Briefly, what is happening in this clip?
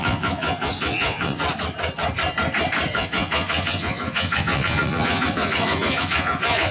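A small engine running close by.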